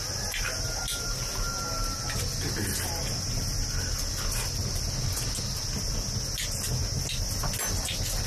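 Steady high-pitched insect chirring, with a few sharp clicks scattered through it.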